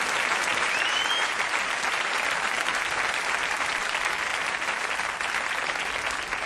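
A crowd applauding and cheering, with a short rising whistle about a second in; the applause slowly fades.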